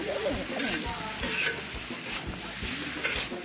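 Mee goreng noodles stir-frying in a large wok: a steady sizzle, with a metal spatula scraping against the wok four or five times as the noodles are tossed.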